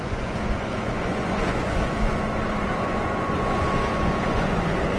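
Motorboat running at speed through choppy water: a steady outboard engine drone mixed with the rush of water and spray along the hull.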